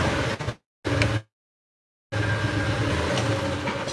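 Golf cart engine running steadily with a low hum. The recording cuts to dead silence twice, briefly about a second in and again for about a second after that, then the engine sound returns unchanged.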